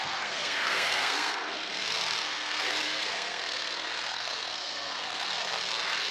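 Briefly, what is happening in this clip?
Chainsaw running flat out and revving up and down, its pitch rising and falling continuously.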